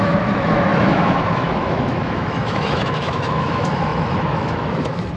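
Steady road and tyre noise of a moving car, heard from inside the cabin, with a faint steady whine.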